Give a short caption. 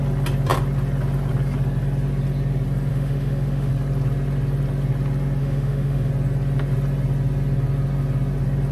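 A steady low electric motor hum from a kitchen appliance runs throughout.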